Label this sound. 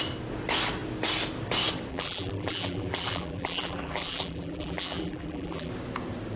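oil spray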